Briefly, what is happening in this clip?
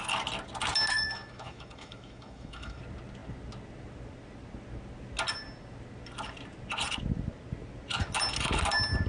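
A small metal cage-toy bell clinking and ringing as a cockatiel knocks it, in short irregular bursts with pauses between, each hit leaving a brief high ring.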